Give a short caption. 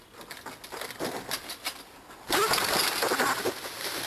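Mountain bike rolling down a grassy track, growing louder as it comes close, with scattered clicks and knocks.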